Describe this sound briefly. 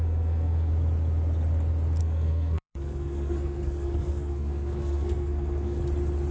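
Van engine and road noise heard from inside the cabin while driving, a steady low drone.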